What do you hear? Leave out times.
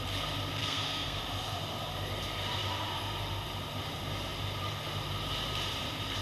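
Steady ambience of an indoor ice rink: a constant low mechanical hum under a wash of background noise, with a few faint brief scrapes from skating at the far end of the ice.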